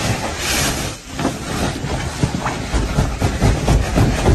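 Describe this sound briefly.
Bedding being handled: fabric rustling close to the microphone.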